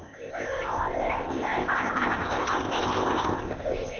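Several people's voices chattering in the background over a steady low hum, with a few sharp clicks about two seconds in.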